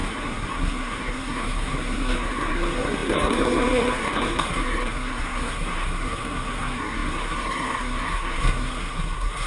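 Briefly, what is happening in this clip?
Dirt bike engine running as it climbs a rocky trail, its pitch rising and falling with the throttle.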